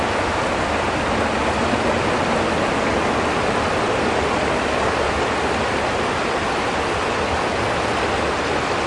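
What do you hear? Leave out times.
River water rushing steadily over rocks in shallow rapids.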